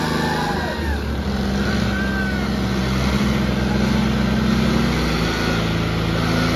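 Tractor diesel engines running steadily, of John Deere 5310 tractors, with the engine note shifting about half a second in and again about two-thirds of the way through.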